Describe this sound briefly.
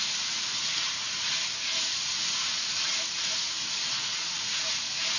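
Shrimp and sliced onions sizzling in hot oil in a wok as they are stir-fried with a spatula. There are a few sharp knocks of the spatula against the pan.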